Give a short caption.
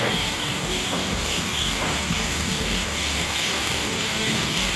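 Abrasive grit blaster running: compressed air and grit blasting from the nozzle against steel pipe in a loud, steady hiss.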